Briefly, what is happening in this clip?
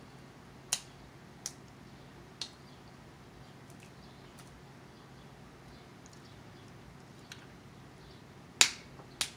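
Irregular sharp clicks and cracks of snow crab leg shells being snapped and picked apart by hand, with soft eating sounds between them.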